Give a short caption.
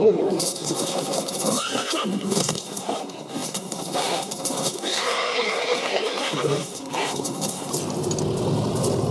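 A spooked horse neighing and whinnying several times, with hooves scuffling and stamping in the snow.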